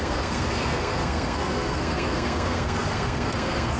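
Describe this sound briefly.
Steady outdoor night ambience.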